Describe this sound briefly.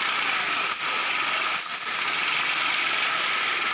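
Go-kart with twin Honda GX200 single-cylinder four-stroke engines running hard, a steady high-pitched drone. Brief tyre squeals come through several times as it corners.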